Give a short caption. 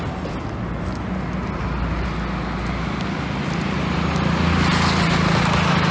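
Road traffic with a steady engine hum.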